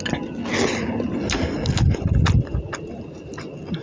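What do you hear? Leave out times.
Close-miked eating by hand: wet squishing and sticky clicks of fingers mixing rice with tilapia fish curry.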